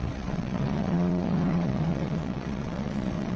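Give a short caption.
A vehicle engine running steadily with a rough rumble.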